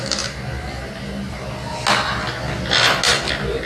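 Scattered clicks and knocks of a Lenovo IdeaPad laptop's plastic case being handled: one sharp click about one and a half seconds in, a quick run of clicks about a second later and one more near the end.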